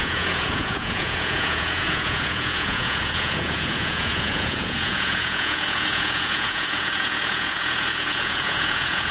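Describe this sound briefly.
Mahindra 595 DI Turbo tractor's turbocharged diesel engine running steadily under load, pulling a harrow, heard from the driver's seat.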